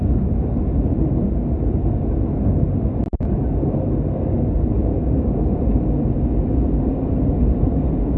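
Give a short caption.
Lisbon Metro train running through a tunnel, heard from inside the carriage: a steady low rumble.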